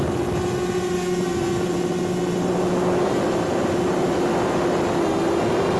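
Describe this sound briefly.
Quadcopter's electric motors and propellers whining steadily over rushing prop wash, heard up close from a phone hung beneath the drone. The drone is laden with the heavy phone and holder.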